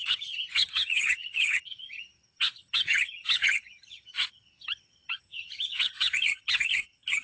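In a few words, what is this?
bulbul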